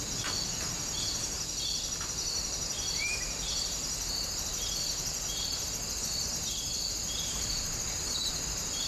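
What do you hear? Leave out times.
Insects trilling steadily, high-pitched.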